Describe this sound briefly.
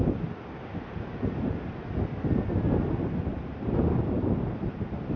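Wind buffeting the camera microphone over a steady wash of ocean surf.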